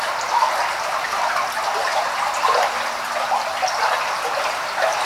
Lithuania, Vyzuonos, inflow into tube
water from the lake flow into tube